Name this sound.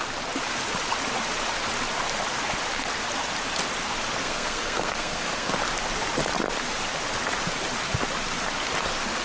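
stream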